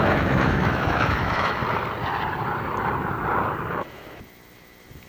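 Piston engine and propeller of a gull-winged warbird making a low fly-by, loudest at the start and falling in pitch as it moves away. The sound cuts off suddenly about four seconds in.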